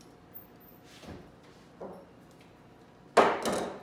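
Willow rods knocking and rustling together as they are handled and gathered at the top of a woven willow tower, with a few light clicks and a louder rustle about three and a half seconds in.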